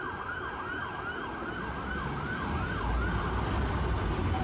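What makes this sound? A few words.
fire engine siren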